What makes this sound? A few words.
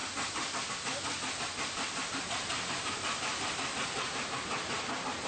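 steam locomotive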